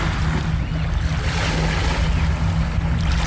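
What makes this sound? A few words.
sea waves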